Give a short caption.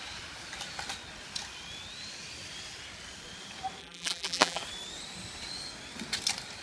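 Radio-controlled cars lapping a track, their motors giving faint high whines that rise and fall in pitch as they accelerate and brake, several overlapping.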